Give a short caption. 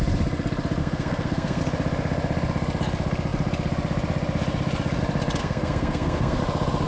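Small engine of a water pump draining a fishpond, running steadily at constant speed.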